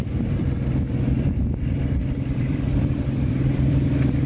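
A fishing boat's engine running with a steady low drone.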